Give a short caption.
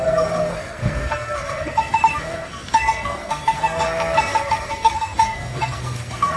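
A flock of sheep bleating again and again, with small bells tinkling among them.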